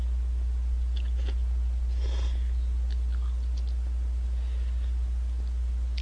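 A person eating cup ramen noodles, slurping them in and chewing with small wet mouth clicks and one short slurp about two seconds in. A steady low hum runs underneath throughout.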